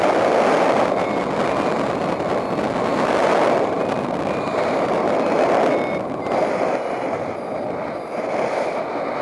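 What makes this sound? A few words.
wind noise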